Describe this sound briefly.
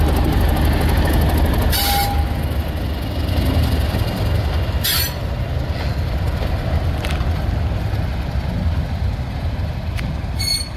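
Class 31 diesel locomotive's English Electric engine running as it passes close and draws away, its rumble fading steadily. A few sharp clicks sound along the way.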